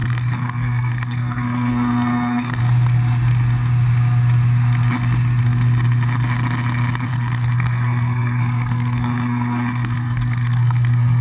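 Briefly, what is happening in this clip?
ParkZone Radian RC glider's electric motor and spinning propeller, heard from on top of the wing in flight.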